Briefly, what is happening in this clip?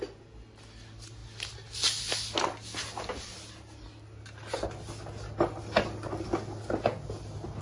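Handling noise as someone gets down onto a shop floor and under a car.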